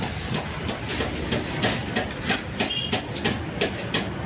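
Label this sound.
hammer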